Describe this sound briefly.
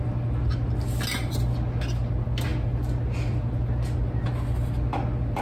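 Scattered light clinks and knocks of kitchen dishes and utensils over a steady low hum.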